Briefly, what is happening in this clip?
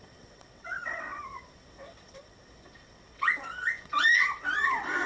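Newborn Brittany puppies whimpering and squeaking in short, high calls that slide up and down.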